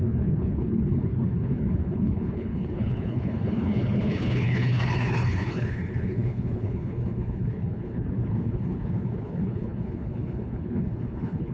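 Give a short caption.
Car cabin road noise while driving on a highway: a steady low rumble of tyres and engine.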